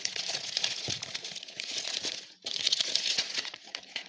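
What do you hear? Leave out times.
Clear plastic film wrapping torn and crinkled off a perfume box by hand.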